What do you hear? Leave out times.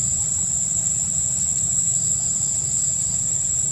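Steady, high-pitched drone of forest insects, unbroken, over a low steady rumble, with a few faint ticks.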